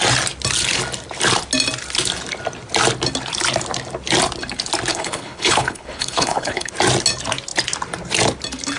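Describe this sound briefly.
Hands squishing and kneading clear slime mixed with small foam beads.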